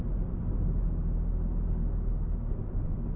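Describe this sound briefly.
Car being driven, giving a steady low rumble of engine and road noise.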